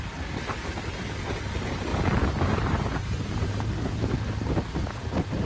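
Mikelson 57 yacht underway at speed: a steady low drone from its twin 800-horsepower MAN diesel engines, mixed with wind buffeting the microphone and the rush of water. It gets a little louder about two seconds in.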